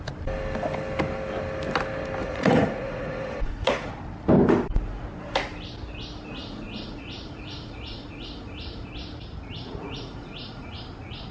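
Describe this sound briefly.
Knocks and clicks as a power connector is plugged into a Beam 275 moving-head stage light and handled, with a brief steady whine among them.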